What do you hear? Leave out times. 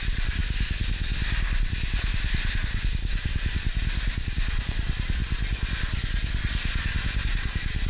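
Vacuum cleaner running with its floor tool on a wooden floor: a steady rushing hiss of air being sucked in, which dips briefly a couple of times as the nozzle moves.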